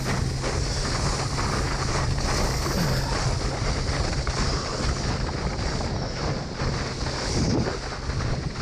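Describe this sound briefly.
Wind buffeting the microphone and water rushing and spraying under water skis towed at speed behind a motorboat, with a steady low hum underneath.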